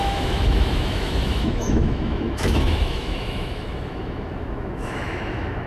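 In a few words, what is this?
train door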